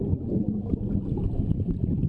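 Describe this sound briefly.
Scuba regulator exhalations recorded underwater.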